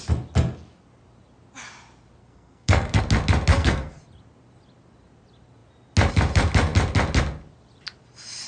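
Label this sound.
door knock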